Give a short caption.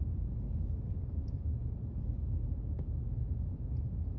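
Steady low rumble of a car heard from inside the cabin as it moves slowly, with a few faint clicks.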